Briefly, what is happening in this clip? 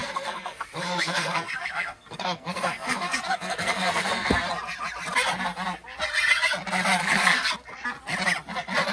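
A mixed farmyard flock of domestic geese, ducks and chickens calling over one another, with the geese honking loudest.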